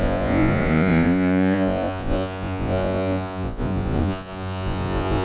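Enduro dirt bike engines running under way, one rising in pitch about half a second in as it accelerates, then settling and changing pitch again. The sound drops out for an instant just after the start.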